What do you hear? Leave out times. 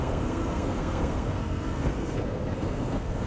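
Yamaha enduro dirt bike engine heard close up from the bike itself, revving up and down with the throttle as it rides a twisty trail.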